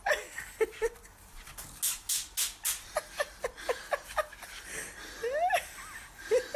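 A person laughing in short repeated bursts, with several sharp clicks about halfway through.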